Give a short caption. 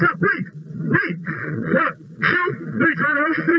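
A man's unintelligible, strained voice heard over a radio-like intercom channel, broken by short breathy hisses.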